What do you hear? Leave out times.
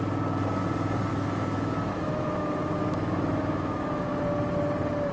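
Steady drone of an engine running at idle.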